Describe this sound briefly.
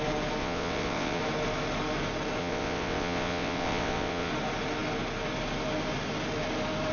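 John Deere 4055 tractor's six-cylinder diesel engine working under load, driving a New Holland FP230 forage harvester that is chopping standing corn for silage, heard from inside the tractor cab. A steady drone with a steady whine on top, unchanging throughout.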